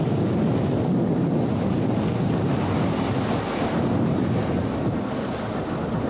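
Steady rush of wind buffeting the microphone and water churning along the hulls of boats running side by side at speed, with no distinct engine note standing out.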